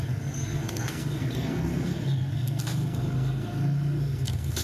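A loud, steady low rumble with a pitched hum, and a few short knocks or splashes as sand-cement chunks are dropped into a bucket of water, about one every two seconds.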